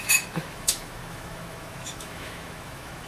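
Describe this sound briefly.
Light clinks of a utensil against a bowl of ramen while eating.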